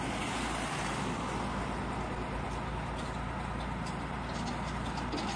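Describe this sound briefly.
Diesel engine of a New Holland 8060 combine harvester running steadily at low revs as the tracked machine creeps on the trailer deck.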